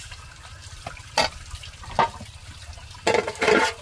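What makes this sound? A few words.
water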